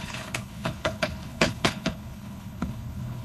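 Plastic sachet of powdered milk being emptied and handled over a stainless steel saucepan: a brief rustle at the start, then a run of faint, irregular light clicks and taps.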